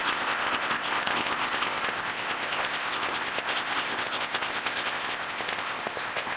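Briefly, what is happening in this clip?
Steady rain pattering on leaves and the forest floor, an even hiss with scattered sharper ticks.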